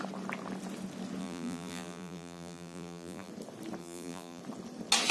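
Thick suran (elephant foot yam) curry bubbling at a boil in a kadhai, a steady hiss with many small pops. A short, loud burst of noise comes near the end.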